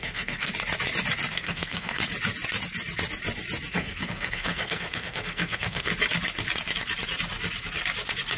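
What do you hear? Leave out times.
A colored pencil rubbed rapidly back and forth over paper laid on a textured plastic piece, making a steady dry scratching of quick strokes.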